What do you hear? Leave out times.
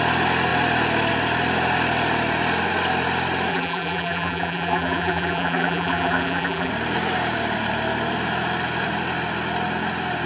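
Kubota tractor's diesel engine running steadily under load while pulling a disc plough through a flooded paddy field.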